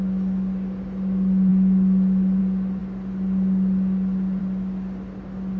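Gold-coloured crystal singing bowl rubbed around its rim with a wand, giving one steady low hum that swells and fades about every two seconds.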